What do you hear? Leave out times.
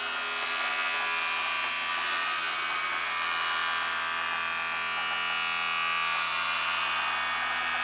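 Vibrating toothbrush motor buzzing steadily inside a floating aluminium foil tray.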